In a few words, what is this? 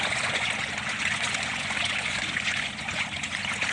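fish splashing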